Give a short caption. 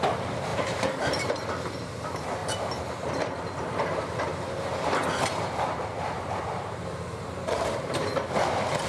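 Caterpillar 329E hydraulic excavator demolishing a concrete-block wall: the diesel engine running under load, with a steady clatter of breaking blocks, falling rubble and knocks of the demolition attachment against the structure.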